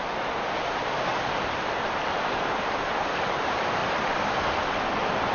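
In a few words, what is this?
ocean waves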